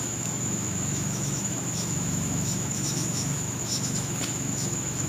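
Whiteboard marker writing on a whiteboard: faint, irregular short strokes as the characters are written, over a steady high-pitched whine.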